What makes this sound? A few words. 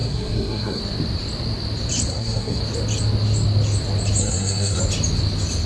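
cricket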